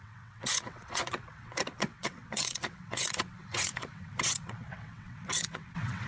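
A screw being tightened with a hand tool to fasten a plastic vacuum reservoir in a car's engine bay: about a dozen short, sharp strokes at an uneven pace, starting about a second in.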